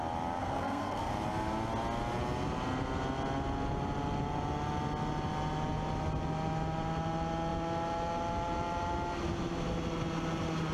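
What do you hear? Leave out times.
Comer two-stroke Kid Kart engine racing, heard from on board.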